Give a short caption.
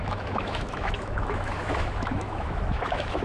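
Water splashing and dripping around a sea kayak under paddle, with waves slapping the hull and wind on the microphone. Many short irregular splashes over a steady rush of water.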